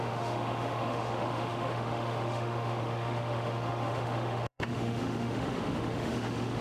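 Steady cabin drone of a small aircraft's engines, heard from inside the cabin: a constant low hum over rushing noise. The sound drops out for an instant about four and a half seconds in.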